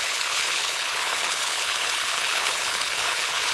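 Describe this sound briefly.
Chopped sour leafy greens (tok shak) just tipped into hot oil in a wok, sizzling with a steady, even hiss.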